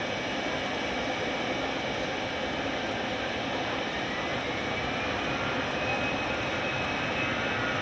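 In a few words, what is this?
jet engine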